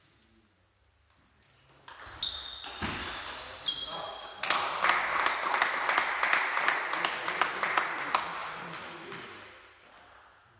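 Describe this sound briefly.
Two table tennis rallies: the ball pings sharply off bats and table in quick exchanges, each hit ringing briefly.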